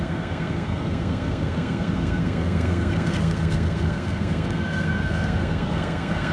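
Twin-engine jet airliner on final approach: a steady low engine rumble with a thin high whine that rises a little in pitch and grows louder as the plane draws nearer.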